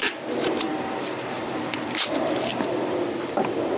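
A few short, sharp rustles and clicks of hands handling things. The loudest comes right at the start, followed by smaller ones spread through the rest.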